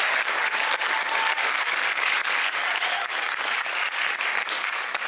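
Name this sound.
audience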